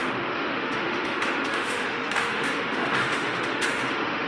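A small plastic box is batted about by a cat's paw, making a string of light taps and clicks against a painted masonry windowsill at uneven intervals. A steady hiss runs underneath.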